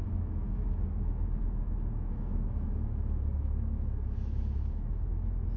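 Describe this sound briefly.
2021 Mazda3 Turbo hatchback's turbocharged 2.5-litre four-cylinder through a Corksport axle-back exhaust with resonator delete, heard inside the cabin.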